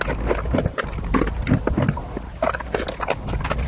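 Small cosmetic and nail-care items clicking and clattering against each other and the drawer as they are rummaged through and sorted by hand, in quick irregular knocks.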